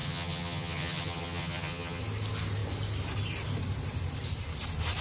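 Cloth rubbing in repeated strokes on painted metal below a pickup's windscreen, buffing off surface rust with polish compound.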